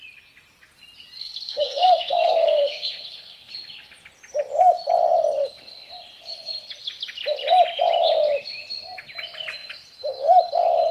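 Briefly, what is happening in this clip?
Birdsong.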